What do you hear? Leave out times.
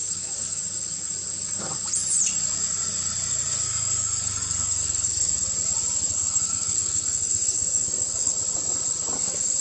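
Steady high-pitched drone of insects, crickets or cicadas, in forest.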